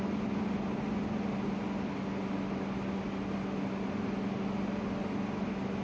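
Steady electrical hum of a Renfe Class 120 (CAF) electric train standing at the platform, with one constant low tone over an even hiss.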